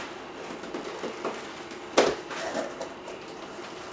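Blade slitting packing tape along the top of a cardboard box, with faint scratching and a few small ticks, and one sharp crack a little over two seconds in as the box is opened.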